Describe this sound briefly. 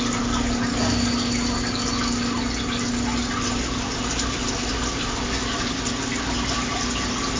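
Home aquarium's filtration running: a steady rush of churning, bubbling water with fine crackle, over a steady low hum.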